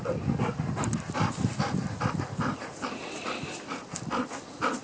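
Black Labrador gundog panting hard, quick short breaths several a second, growing quieter about halfway through.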